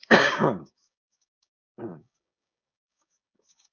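A man coughs once, a single harsh burst, then about a second later makes a brief, faint throat sound.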